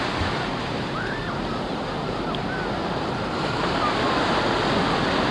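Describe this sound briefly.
Ocean surf breaking and washing in, a steady rush of water, with wind buffeting the microphone.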